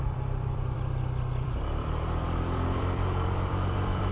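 Motorcycle engine running under way, with wind noise on the microphone. About two seconds in its note steps down, then climbs slowly as the bike pulls away again.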